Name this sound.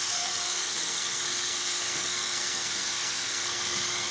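core drill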